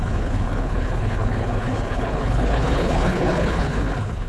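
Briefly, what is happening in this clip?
Nissan Diesel CWB370 dump truck's diesel engine running hard with the PTO engaged, driving the hydraulic pump that tips the dump body. The revs climb.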